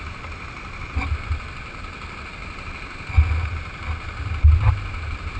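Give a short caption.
Low wind and road rumble from a motorcycle rolling along a rough forest track.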